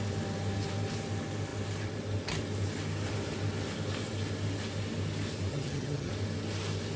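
A silicone spatula stirring chicken pieces in a wok, with soft scrapes and light knocks against the pan and one sharper knock about two and a half seconds in, over a steady low hum.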